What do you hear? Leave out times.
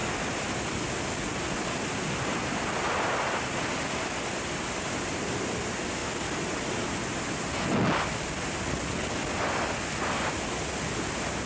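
Freefall wind blasting across a skydiver's helmet-mounted camera microphone.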